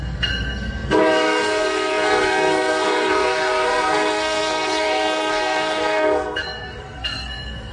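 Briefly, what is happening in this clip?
Nathan K5LA multi-chime air horn on a GE Dash 9 locomotive sounding three blasts, long, short, long, for a grade crossing, with the crossing bell dinging in the gaps.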